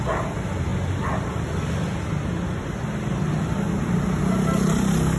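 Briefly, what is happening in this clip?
Motorcycle engine of a tricycle running steadily while under way, with road and wind noise.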